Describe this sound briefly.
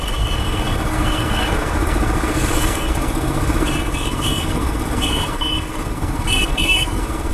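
Royal Enfield motorcycle running steadily on the move, with wind rushing over the helmet-mounted microphone.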